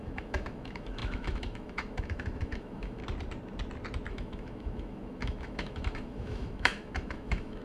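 Typing on a computer keyboard: irregular, scattered keystrokes, with one noticeably louder key strike late on.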